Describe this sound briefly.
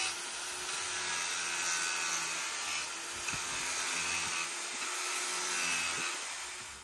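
Handheld angle grinder with an abrasive disc grinding steel, running steadily under load.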